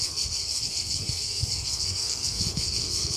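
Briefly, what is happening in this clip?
A steady chorus of insects shrilling, a continuous fast-pulsing high-pitched sound that never lets up.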